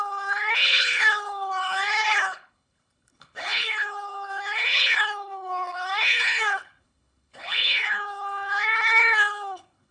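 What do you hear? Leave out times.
Domestic cat meowing: long, drawn-out meows that rise and fall in pitch, in four bursts of three or four calls each, with short pauses between bursts.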